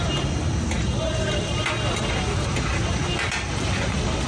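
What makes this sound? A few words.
spatula on griddle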